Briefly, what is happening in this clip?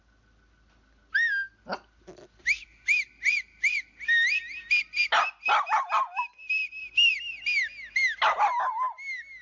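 A small dog whining and yelping.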